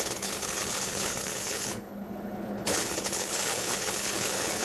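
Electric arc welding on steel: a steady crackling hiss from the welding arc, which breaks off for under a second about two seconds in and then strikes again, over a steady low hum.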